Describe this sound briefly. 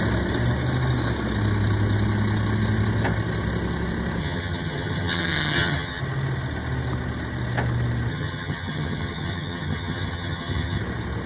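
Garbage truck diesel engines running as a rear-loader truck drives up, its engine note changing with speed and loudest as it passes close.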